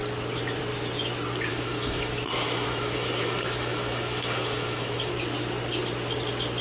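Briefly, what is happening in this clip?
Fish tank water dripping and trickling over a steady low hum from the tank's pump or filter, with many small drips and ticks.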